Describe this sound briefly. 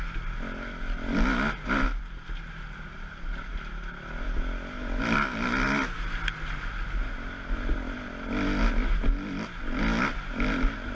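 Motocross bike engine heard on board, revving hard and dropping off again and again as the rider works the throttle over the dirt track.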